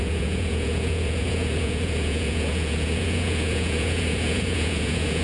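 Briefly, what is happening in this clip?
Propeller engine of a single-engine aerobatic plane running steadily, a constant low drone heard inside the closed cockpit.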